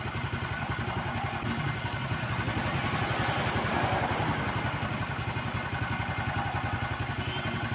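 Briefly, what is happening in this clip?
Motorcycle engine idling steadily, with an even, rapid low pulse.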